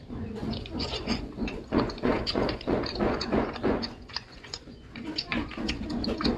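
Rhesus macaque biting and chewing raw cucumber pieces: a quick run of crisp, wet crunches, starting about a second in.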